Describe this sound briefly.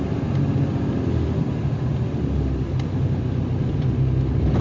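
Caterpillar C13 diesel engine of an MCI D4500CL coach heard from inside the bus, pulling steadily under load.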